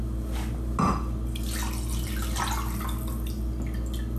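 Beef cooking liquid poured from a glass bowl into a glass baking dish, trickling and dripping. A sharp knock about a second in is the loudest sound.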